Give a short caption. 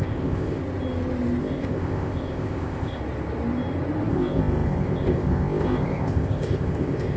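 Renault Citybus 12M diesel city bus heard from inside the saloon while under way: engine and drivetrain rumble with a whine whose pitch rises, holds and drops several times as the bus speeds up and slows.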